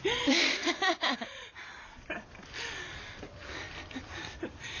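A woman laughs breathlessly in the first second and a half while working a hand pump to force the last few PSI into an inflatable stand-up paddleboard. The pump's air rushes out in a hiss on each slow, hard stroke, about every two and a half seconds, with heavy breathing between them.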